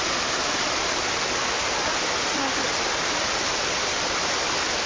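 Steady rushing of flowing water, an even, unbroken hiss.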